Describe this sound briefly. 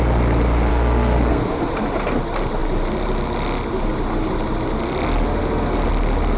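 Heavy diesel site machinery engine running hard.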